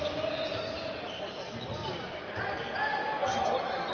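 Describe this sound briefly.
Basketball being dribbled on a hardwood court in a sports hall, faint bounces over the hall's murmur of distant voices.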